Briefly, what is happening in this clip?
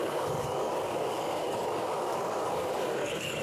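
Handheld gas-canister torch burning with a loud, steady flame noise, its flame played over a pig's head to singe the thick skin and the bristles left on it.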